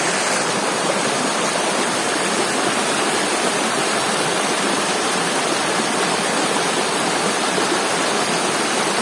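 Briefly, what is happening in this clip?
Shallow rocky stream rushing and splashing over stones close by.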